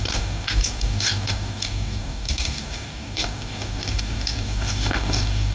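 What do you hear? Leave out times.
Irregular light clicks and taps of hard plastic as an old BlackBerry handheld's plastic case is handled and worked open with a small screwdriver.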